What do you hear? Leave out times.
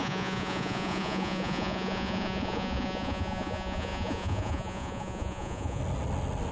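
Airliner flying low overhead: a steady engine hum.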